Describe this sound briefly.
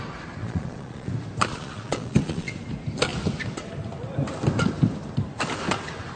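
Badminton rally: a series of sharp racket strikes on the shuttlecock at uneven spacing, with brief shoe squeaks on the court floor and a low arena background.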